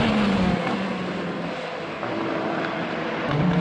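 Race cars passing at speed on the circuit. One engine note falls in pitch as the car goes by, then a second car's engine comes in loud about three and a half seconds in.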